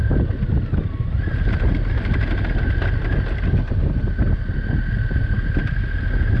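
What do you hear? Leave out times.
Motorcycle engine running at a steady cruising pace.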